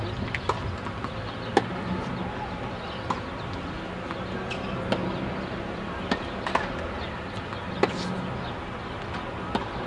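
Sharp pops of a tennis ball being struck by rackets and bouncing on a hard court during a rally, coming irregularly a second or more apart over a steady low background hum.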